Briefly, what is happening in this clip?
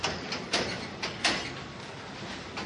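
Passenger train running along the track, heard from on board: steady rumble and rattle of the carriage with frequent sharp, irregular clacks and knocks from the wheels and couplings.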